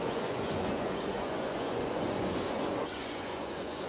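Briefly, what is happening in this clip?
Steady noisy din of radio-controlled drift cars running and sliding on a hall floor, their electric motors and hard drift tyres mixed with the hall's background noise.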